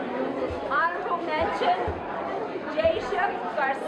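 Chatter of several people talking at once, voices overlapping, with no single clear speaker.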